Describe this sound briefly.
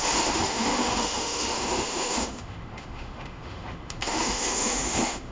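A person slurping up black-bean-sauce noodles.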